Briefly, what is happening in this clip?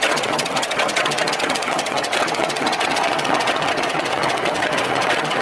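A 1936 John Deere unstyled Model B tractor's two-cylinder engine running steadily with an even, rapid pulsing beat.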